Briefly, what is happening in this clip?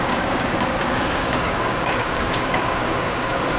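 Glass steam distiller heating its flask of water toward the boil.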